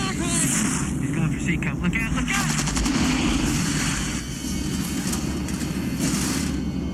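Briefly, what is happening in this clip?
Film battle soundtrack: bursts of heavy machine-gun fire from a B-17's waist guns over the steady drone of the bomber's piston engines.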